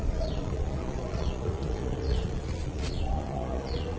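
A bird calling, a short high note that falls in pitch, repeated about once a second, over a low steady background rumble.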